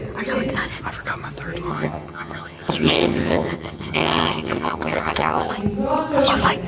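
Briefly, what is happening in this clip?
Hushed, whispered talking close to the microphone.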